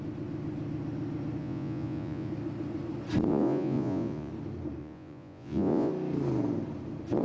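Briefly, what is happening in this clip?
Nissan Titan's 5.6-litre V8 running through a Dynomax cat-back exhaust with Ultra Flo muffler and Nismo headers.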